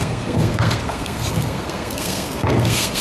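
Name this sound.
food handling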